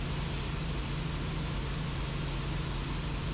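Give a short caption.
Helicopter in flight: a steady, loud engine and rotor noise, a strong low hum under an even rush, unchanging.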